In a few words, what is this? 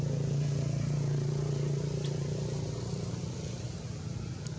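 vehicle engine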